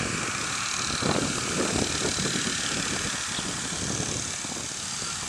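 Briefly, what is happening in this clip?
Outboard motor of a small open motorboat running under way at a distance, a steady drone.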